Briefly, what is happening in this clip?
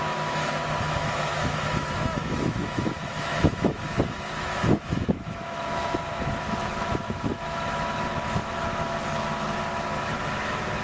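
Diesel engine of a New Holland four-wheel tractor running steadily under load while it pulls a disc plough.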